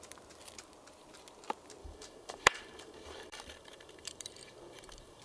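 A few scattered sharp knocks and clicks, the loudest nearly two and a half seconds in, over a faint low rumble.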